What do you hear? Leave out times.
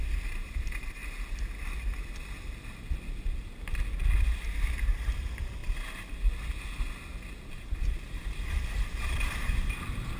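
Wind buffeting a body-worn camera's microphone as a skier glides downhill, a heavy rumble, with the hiss and scrape of skis on snow that swells and fades through the turns.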